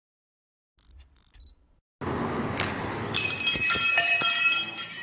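Hanging metal temple bell rung repeatedly, each strike ringing on in several steady high tones over a noisy background. The ringing starts about one and a half seconds in and builds to its loudest about halfway through.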